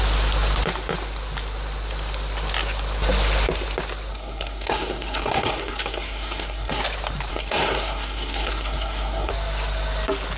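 A standing bamboo stalk being chopped and split, giving about ten sharp woody cracks at irregular intervals, roughly one a second.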